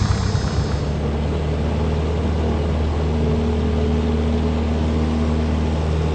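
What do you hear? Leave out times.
Single-engine propeller plane's piston engine running steadily, heard from inside the cabin.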